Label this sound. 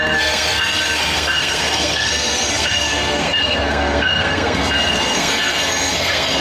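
train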